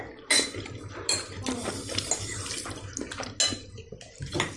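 Cutlery clinking against plates and bowls at a meal: a handful of sharp clinks, the loudest three about half a second, a second and a quarter, and three and a half seconds in.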